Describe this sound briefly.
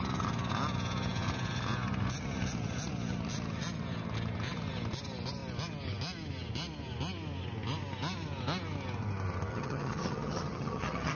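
Small engines of 1/5-scale RC buggies revving up and down as the cars race around the field, with the pitch rising and falling continuously.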